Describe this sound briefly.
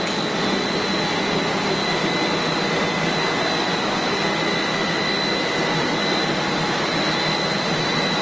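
A 52 mm co-rotating twin-screw extruder compounding line running steadily: an even mechanical noise with a constant high whine at two pitches.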